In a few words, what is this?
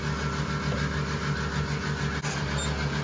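vacuum pump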